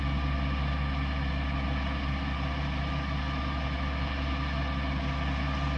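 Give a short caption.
Kubota Bulltra B1-14 compact diesel tractor running steadily while its flail mower cuts tall grass, growing gradually louder as it approaches.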